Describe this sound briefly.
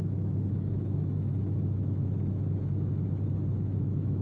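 Steady low drone inside the cabin of an ATR 72-500 turboprop, from its Pratt & Whitney PW127F engines and six-blade propellers running, with a strong deep hum.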